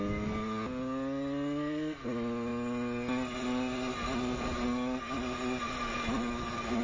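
Simson moped's two-stroke single-cylinder engine under way: it revs up and shifts up twice, the pitch dropping sharply about a second in and again about two seconds in, then holds a steady pitch while cruising.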